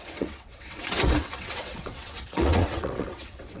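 Two brief rustling knocks about a second and a half apart as a pair of sneakers is handled and turned over an open shoebox lined with tissue paper.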